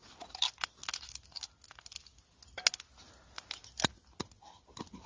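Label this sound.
frying steak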